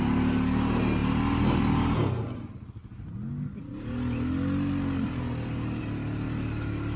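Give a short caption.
ATV engine running under load, its revs rising and falling as the throttle is worked.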